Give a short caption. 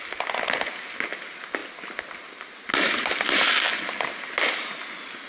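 Many distant fireworks going off one after another: sharp bangs and bursts of crackling with little low rumble.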